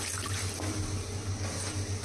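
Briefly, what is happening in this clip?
A wooden spatula stirring a thin, watery soy-and-tomato gravy base in a hot steel pan, with water just added: the liquid bubbles and sizzles with soft scrapes and splashes. A steady low hum runs underneath.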